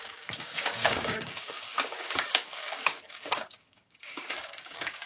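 Clear plastic toy blister packaging being crinkled and worked open by hand: irregular crackles and clicks, with a brief pause about three and a half seconds in.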